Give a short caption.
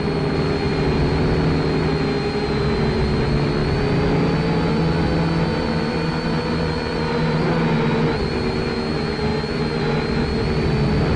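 Syma X5C quadcopter's small brushed motors and propellers whirring loudly, heard up close through the drone's onboard camera, the pitch drifting up and down as the throttle changes, with a steady high whine over it.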